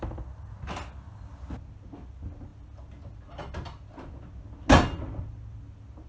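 Mechanical signal box lever frame being worked by hand: a few light clicks and knocks as the lever is gripped and its catch released, then a single loud metallic clank about five seconds in as the lever is thrown over in the frame, ringing briefly after.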